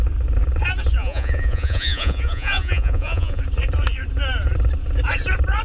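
Air-cooled Volkswagen Beetle flat-four engine running as the car is driven, heard from inside the cabin as a steady low rumble. Two men laugh loudly over it from about a second in.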